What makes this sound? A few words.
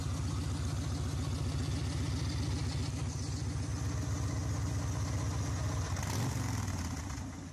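motorcycle engine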